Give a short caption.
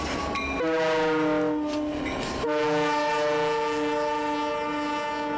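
Diesel freight locomotive's air horn sounding the grade-crossing signal: two long blasts, a short one and a final long one, its pitch dropping as the locomotive passes close by. A bell dings steadily before the horn, and afterwards the diesel engine and the wheels rumble on, clicking over the rail joints.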